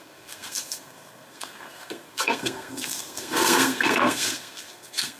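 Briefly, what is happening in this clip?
Upholstery foam sheets and a thin board being handled on a wooden bench.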